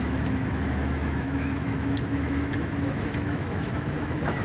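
Steady street traffic noise with a vehicle engine's low, even hum, and a few light clicks.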